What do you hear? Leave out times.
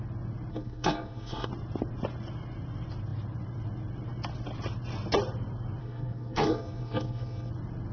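Sharp plastic clicks and knocks as a syringe is clamped into an IVAC PCAM syringe pump and its clear lid is shut, over a steady low hum.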